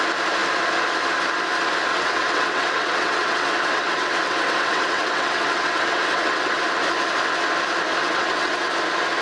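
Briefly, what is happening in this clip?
Monarch Model K metal lathe running steadily, its gear train humming, while the cutting tool takes a roughing cut along the spinning arbor shaft to bring its diameter down.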